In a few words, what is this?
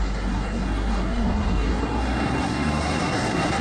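lorry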